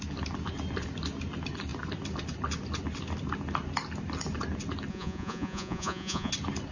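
Two kittens suckling milk through silicone pacifier nipples on a feeding bowl: an irregular run of wet sucking and smacking clicks, several a second, with a steady low hum underneath.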